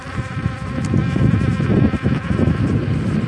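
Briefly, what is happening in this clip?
KingSong electric unicycle's hub motor whining while riding, a buzzing whine of several pitches that waver slightly with speed.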